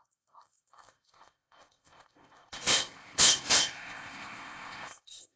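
Pneumatic impact wrench running for about two seconds on the semi truck's V-bar joint fastener, with three loud hammering bursts as it drives it tight, then cutting off suddenly. A few faint clicks come before it starts.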